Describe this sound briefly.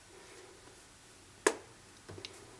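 Small knocks and footfalls.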